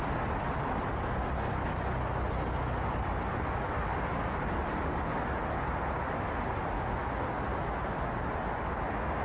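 Steady city traffic noise: a continuous wash of tyre and engine sound with a low rumble, no single vehicle standing out.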